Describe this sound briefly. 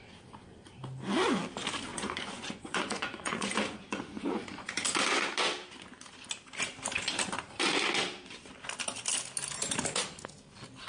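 Hand tools clinking and knocking together and the stiff vinyl of a tool bag rustling as tools are handled in and out of its pockets, in irregular clicks and clatters with a few louder knocks.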